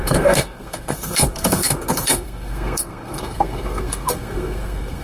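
Metallic clicks and clinks of a Hornady Lock-N-Load AP progressive reloading press being cycled to throw a powder charge, and a brass case being handled at the shell plate. A quick run of clicks at the start, then single clicks spaced out, with a sharper one near the end.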